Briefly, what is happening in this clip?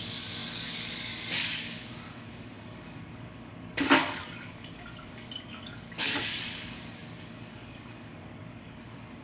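Flush cycle of an M7 railcar toilet: a couple of clicks as the flush is worked.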